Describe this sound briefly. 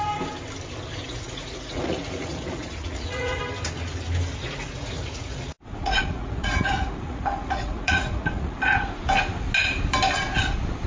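Wet sponge scrubbing a soapy stainless-steel gas stovetop: steady wet rubbing over a low hum.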